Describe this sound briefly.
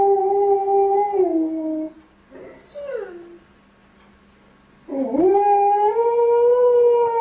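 Husky howling: one long, steady howl that dips slightly in pitch just before it stops, a couple of brief faint sounds in the pause.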